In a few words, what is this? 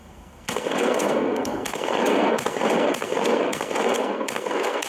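shotgun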